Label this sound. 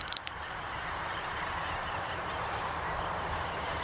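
corella flock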